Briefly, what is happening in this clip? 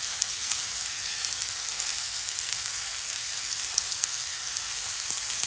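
Curry-marinated goat meat sizzling in hot oil in an enamelled pot as pieces are added one by one.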